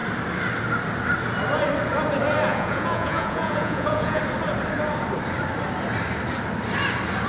Soundscapes > Urban
People running the 2025 Portland Half Marathon. Recorded near the start so everyone is still packed together, easily several thousand runners passing by.